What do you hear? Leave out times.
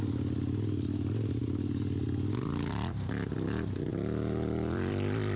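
Engine of a 100-horsepower Power Wheels 4x4 build being driven hard, revving up and dropping back again and again as the throttle is worked through the corners, heard from close behind.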